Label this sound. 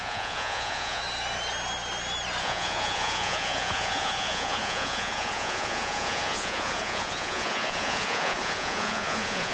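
crowd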